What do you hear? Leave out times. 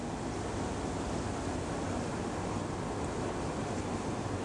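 Industrial apple washing machine running steadily: its brush rollers and spiral screw conveyor turning apples under spray nozzles, a constant dense mechanical rumble mixed with spraying water.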